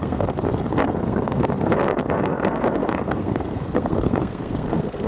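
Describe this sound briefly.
Wind buffeting the microphone of a camera moving along with a bicycle ride, a loud continuous rumble with irregular crackles, mixed with tyre and road noise.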